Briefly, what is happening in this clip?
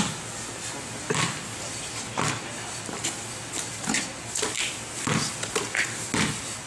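A basketball thudding as it is bounced and shot at a hoop.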